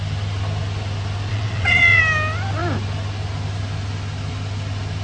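A domestic cat gives one long meow about two seconds in, its pitch sliding gently downward and then dropping at the end.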